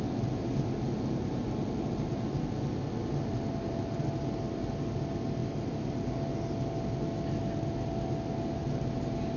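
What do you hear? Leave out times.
Steady drone of an airliner's engines and airflow heard inside the passenger cabin after takeoff, with a faint steady whine above the low rumble.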